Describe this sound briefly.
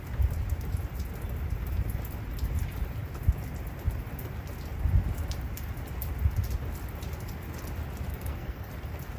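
Steady rain falling on wet pavement and surfaces, with many sharp drop ticks.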